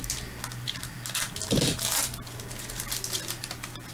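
A pack of 2022 Topps Stadium Club baseball cards being opened by gloved hands: the wrapper crinkles and the cards slide and click against each other. There is a dull thump about one and a half seconds in.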